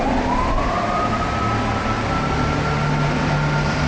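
A siren wailing: one thin tone that rises in pitch over the first second or so, then holds steady.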